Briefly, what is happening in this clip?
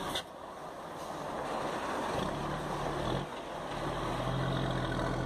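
Scania 420 truck's straight-six diesel engine running with a deep rumble.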